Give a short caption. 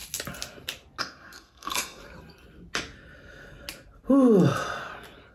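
Close-miked eating sounds: scattered sharp clicks and cracks of Dungeness crab shell being broken and picked, with chewing.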